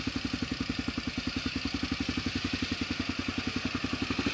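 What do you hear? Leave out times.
Kawasaki KLR650 single-cylinder engine, fitted with a 42mm Mikuni flat-slide carburettor, running under way.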